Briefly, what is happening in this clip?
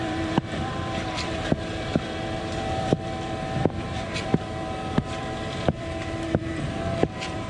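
Concrete boom pump truck running steadily while pumping concrete.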